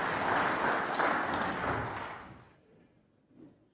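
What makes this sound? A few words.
audience applause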